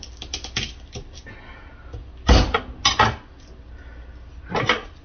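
Light clicks, then a sharp knock nearly two and a half seconds in, a second about half a second later and another near the end: a garlic press being handled as a peeled garlic clove is loaded into it.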